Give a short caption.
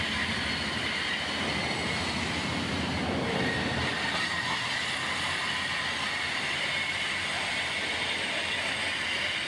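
Long freight train rolling slowly past, steel wheels squealing steadily against the rails, with a little clickety-clack.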